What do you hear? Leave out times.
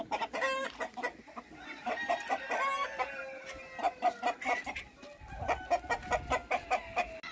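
A flock of chickens clucking and calling almost without pause.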